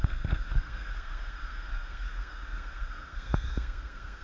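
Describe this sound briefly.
Wind rumbling on the microphone, with a faint steady hiss and scattered light clicks and crunches.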